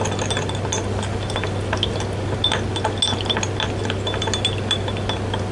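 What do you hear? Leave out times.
Wooden spoon stirring a watery yeast and sugar mix in a drinking glass, knocking and scraping against the glass in scattered small clicks.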